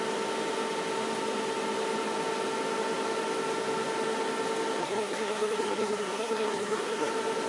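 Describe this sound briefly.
Steady machine hum with several held tones over an even hiss, unchanging throughout.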